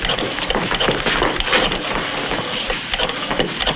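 Footsteps of several people walking on a wooden floor: irregular knocks and scuffs over steady hiss.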